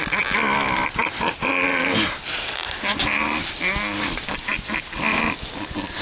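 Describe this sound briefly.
A person's voice making wordless grunts and snorts, short pitched sounds repeated with gaps, with a few sharp clicks in between.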